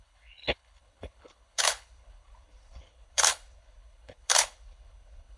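DSLR camera shutter firing three single shots, each a short sharp click, about one and a half, three and four seconds in.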